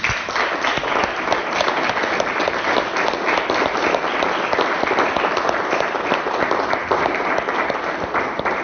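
A small seated audience applauding, a dense patter of many hands clapping that starts suddenly just after the speech ends and keeps up steadily.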